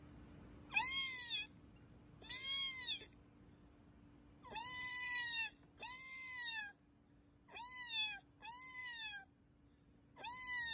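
Seven meows in a row, each a single call that rises then falls in pitch and lasts under a second, with short gaps between. A faint steady high whine and a low hum run beneath.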